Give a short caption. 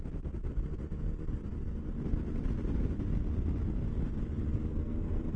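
BMW R1250 GS boxer-twin motorcycle engine under way, its note rising several times as the bike accelerates, over a heavy steady rush of wind noise.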